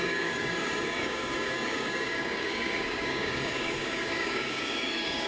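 Piranha PVC-4005 12-volt, 60-watt car hand vacuum running steadily: a motor whine over rushing air through the nozzle.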